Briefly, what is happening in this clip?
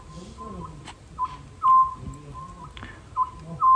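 Oriental scops owl calling its 'so-jjeok' call.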